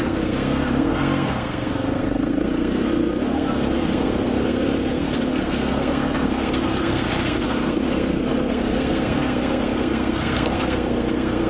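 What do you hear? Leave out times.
KTM 690 Enduro's single-cylinder engine running under way, its note rising and falling with the throttle and dipping briefly a few times.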